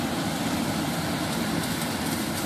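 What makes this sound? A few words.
combine harvester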